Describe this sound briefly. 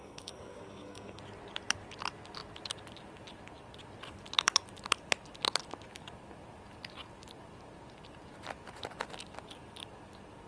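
Kitten eating dry cat kibble close up: irregular sharp crunches and clicks as it bites and chews, coming in clusters.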